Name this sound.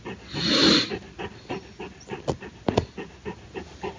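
dog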